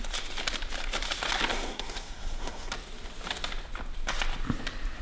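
Paper rustling and crinkling as a folded letter is opened out by hand, in a series of short crackles.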